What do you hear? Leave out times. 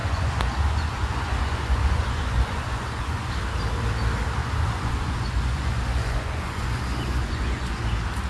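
Outdoor ambience: wind rumbling on the phone's microphone over a steady hiss, with a few faint bird chirps.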